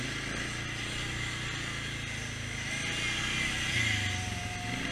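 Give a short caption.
Polaris Sportsman 500 H.O. ATV's single-cylinder four-stroke engine running under load while riding off-road, revving up and down with the throttle.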